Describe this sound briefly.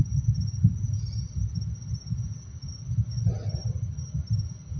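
Crickets chirping in a steady high trill over a continuous low, crackling rumble.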